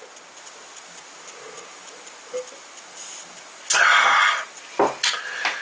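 A glass of lager being drained, with faint swallows. About three and a half seconds in comes a loud breathy exhale, and a second later two sharp knocks as the glass is set down.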